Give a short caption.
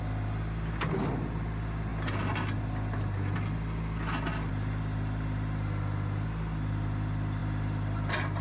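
Airman HM10S mini excavator's engine running steadily at a constant speed while the machine tracks and moves its boom. Short sharp knocks and clanks come now and then.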